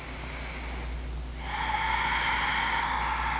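A person's long breath out, starting a little before halfway through and lasting about two and a half seconds, over a faint low room hum.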